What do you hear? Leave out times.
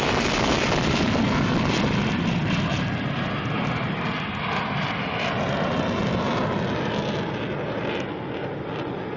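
F-16 fighter jet flying past.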